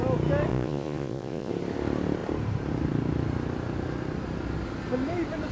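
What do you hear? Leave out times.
Road traffic on a city street: a steady low engine rumble from passing vehicles, among them a red double-decker bus, with a few faint voice-like sounds over it.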